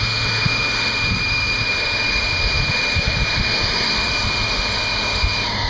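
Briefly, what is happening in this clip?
Electric RC helicopter, a Mikado Logo 600 SE, flying in close and hovering: a steady high whine from the motor and drivetrain over the rotor's whoosh, growing louder as it comes near.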